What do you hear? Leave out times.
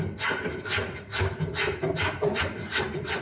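Handheld Bosch heat gun blowing steadily on a willow cricket bat.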